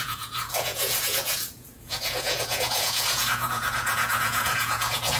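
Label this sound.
toothbrush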